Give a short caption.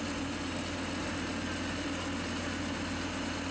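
John Deere 7530 tractor's diesel engine running steadily at low revs, a deep even hum.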